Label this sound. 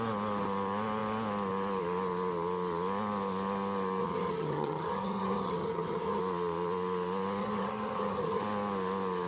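ATV engine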